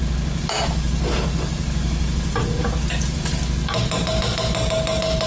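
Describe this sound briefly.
Wooden spoon knocking and scraping inside a tin can of diced tomatoes as it is emptied into a pot of ground beef, with scattered knocks.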